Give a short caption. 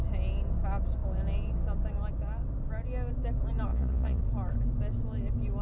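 A woman's voice talking over the steady low rumble of a vehicle on the road, heard from inside the cabin.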